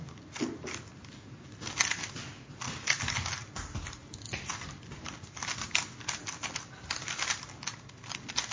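Stickerless 3x3 speedcube, a ShengShou Mr. M, being turned fast during a timed solve: a quiet, near-continuous plastic clicking and clacking in quick irregular flurries.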